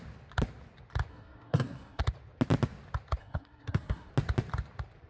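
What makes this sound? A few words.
fireworks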